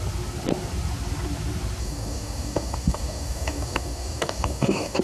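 A single sharp click about half a second in, then a scatter of lighter clicks and taps in the second half, over a low steady rumble.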